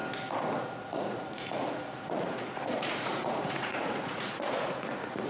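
Footsteps of two people walking at an even pace on a hard floor, about two steps a second. Under them the ring of a struck bell dies away in the first half.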